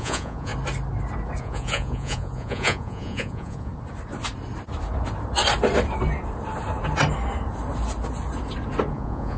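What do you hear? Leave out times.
Scattered light clicks and knocks of small metal vise parts and tools being handled during disassembly.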